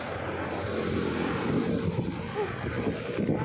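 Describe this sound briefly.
Motorcycles and other road traffic passing, with wind buffeting the phone's microphone.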